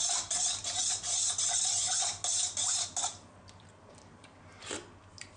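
Metal spoon stirring a thin tomato sauce in a stainless-steel bowl, scraping and clinking against the bowl in quick repeated strokes until it stops about three seconds in; one faint tap follows about four and a half seconds in.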